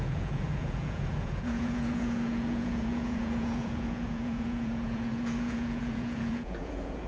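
Steady mechanical drone around a docked ferry, with some wind. A single steady hum tone starts abruptly about one and a half seconds in and stops abruptly about six and a half seconds in.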